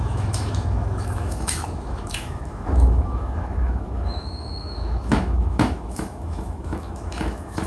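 Close-up eating sounds: wet chewing of a mouthful of rice and dal, and fingers squishing and mixing rice into dal on a metal plate, with scattered short clicks and smacks.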